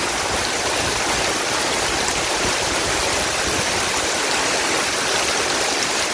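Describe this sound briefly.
Heavy tropical rain pouring onto an elevated railway station and its tracks: a steady, dense hiss.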